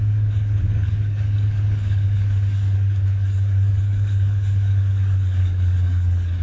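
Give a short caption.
Onboard sound of a Honda Integra Type R (DC2) being driven around a circuit: a steady, loud engine and wind drone.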